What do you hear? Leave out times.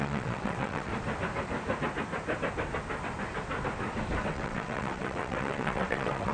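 Steam locomotives working hard at the head of a passenger train, their exhaust beats coming fast and overlapping, with the rumble of the train.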